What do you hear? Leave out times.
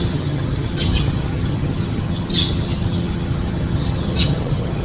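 Small birds chirping.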